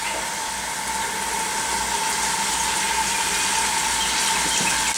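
Potato wedges in a wire fry basket going into cooking oil heated to about 325 °F, the oil sizzling and crackling with a steady hiss that slowly builds. A thin steady tone runs underneath.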